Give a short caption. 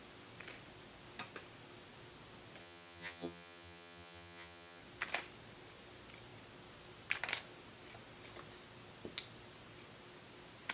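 Small metal screws, nuts and washers clicking faintly as they are picked up one at a time and dropped into a small plastic bag: a sparse, irregular run of light clicks.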